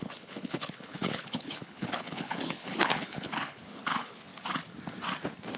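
A ridden horse's hoofbeats on a sand arena at a canter, falling in an even rhythm of about three a second. One sharper, louder knock comes a little past two and a half seconds in.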